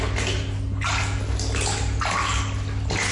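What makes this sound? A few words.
bath water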